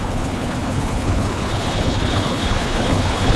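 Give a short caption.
Steady hiss with a low hum, the room tone of a large mosque hall full of seated worshippers, growing gradually louder with no voices standing out.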